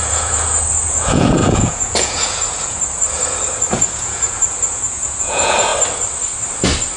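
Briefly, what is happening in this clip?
Footsteps and thumps of someone walking through a house.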